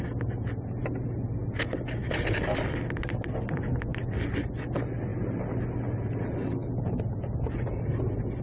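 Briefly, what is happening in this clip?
Kittens' claws scratching and scraping on a quilted bedspread and pillows as they scramble and play.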